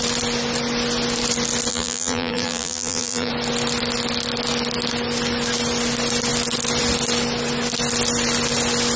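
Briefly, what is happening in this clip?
Sandpaper rubbed by hand over a carved red oak shift knob.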